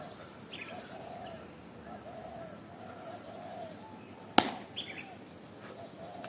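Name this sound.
martial arts strike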